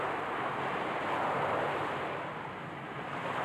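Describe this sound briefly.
Surf breaking and washing up a sand beach: two swells of wave noise.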